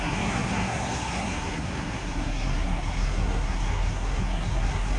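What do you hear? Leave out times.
Diesel engine of a MAN semi-truck running as the rig manoeuvres close by.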